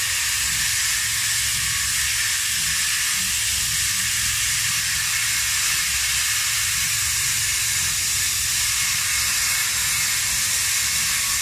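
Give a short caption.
Hand-held plasma cutter cutting through 20 mm mild steel plate.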